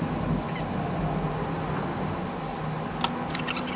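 Handling noise of paper card and copper foil tape on a wooden tabletop over a steady low hum, with a sharp click about two and a half seconds in followed by a few small ticks.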